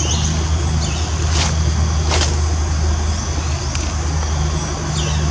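Woodland ambience: a steady high insect drone over a low steady hum, with a few short falling chirps and two brief sharp clicks a little under a second apart, about one and a half seconds in.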